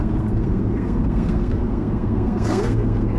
Antonio Segoviano LB, Los Paraisos, León, Gto., Mexico - Tortas del Plaza.
I made this recording on February 17th, 2020, at 3:57 p.m.
I used a Tascam DR-05X with its built-in microphones and a Tascam WS-11 windshield.
Original Recording:
Type: Stereo
Esta grabación la hice el 17 de febrero 2020 a las 15:57 horas.